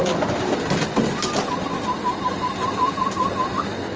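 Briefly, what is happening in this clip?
Pigeons cooing around a rooftop pigeon loft, with scattered sharp clicks.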